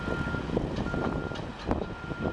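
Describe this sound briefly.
Volvo wheel loader's diesel engine running under load while it works dirt, with a backup alarm beeping in spells.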